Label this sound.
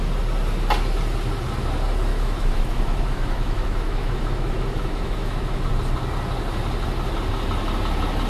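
truck engine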